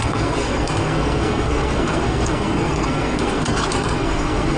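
Light, irregular clicks and ticks of a metal chipset heatsink being handled and pressed on a desktop motherboard, a handful of them with the sharpest about three and a half seconds in, over a steady low hum.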